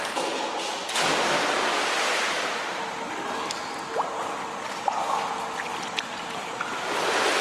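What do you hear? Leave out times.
Pool water splashing and sloshing as a dog paddles through it, swelling louder a couple of times, with a few light clicks.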